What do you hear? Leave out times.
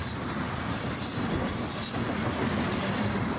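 Freight train's oil tank cars rolling past close by: a loud, steady rumble of steel wheels on the rails.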